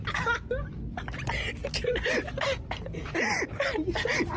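Indistinct young male voices making short vocal sounds and mumbled words, with scattered clicks and rustles in between.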